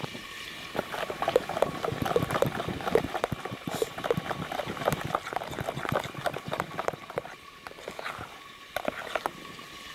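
Cake batter being beaten by hand in a bowl: quick, irregular clacks of the utensil against the bowl.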